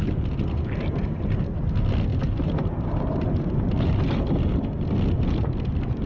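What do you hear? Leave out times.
Ride noise from a bicycle rolling along a cycle path: steady wind rumble on the microphone and tyre noise, with frequent short rattles and knocks as it runs over pavers and bumps.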